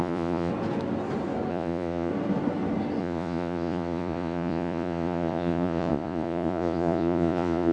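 Train running at speed, heard from inside the carriage: a steady rumble with a hum under it and sharp clicks of the wheels over rail joints.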